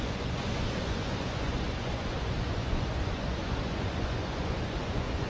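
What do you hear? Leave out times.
Mill Falls waterfall rushing in a steady, unbroken roar of falling water.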